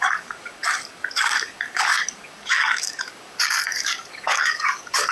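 Footsteps crunching through dry leaf litter and twigs, about eight steps at a walking pace.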